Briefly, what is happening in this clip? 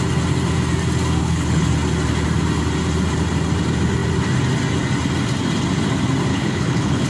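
GreenStar crawler combine harvester running steadily as it harvests rice, its engine and threshing machinery making a constant hum.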